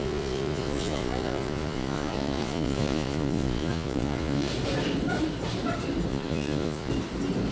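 Ride noise inside a 1982 Comet IIM passenger coach running at speed: a steady rumble of wheels on rail with a few faint clicks. A single steady tone is held until about one and a half seconds in.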